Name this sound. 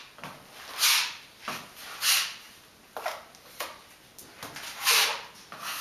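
drywall knife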